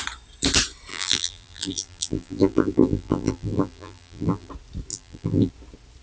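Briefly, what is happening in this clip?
Fingers pulling at a phone battery's pull-tab adhesive strip to peel the battery out of its frame: irregular crackling and sharp clicks, with short rustling stretches.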